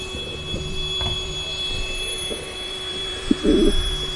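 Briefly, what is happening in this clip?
Footsteps on asphalt with irregular light thumps and wind or handling noise on the microphone, under a faint steady high-pitched tone.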